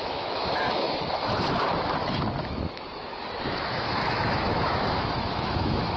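Sea surf washing through shallow water at the shoreline, with wind rushing on the microphone. The sound swells and eases, dipping briefly about two and a half seconds in.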